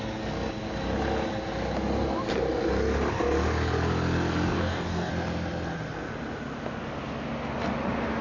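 A motor vehicle's engine running, building up to a louder peak about three and a half seconds in and then easing off.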